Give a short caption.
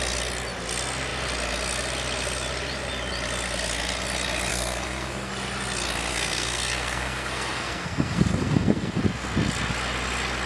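Diesel engines of a forestry harvester and forwarder running steadily, the engine note rising and falling slightly as they work.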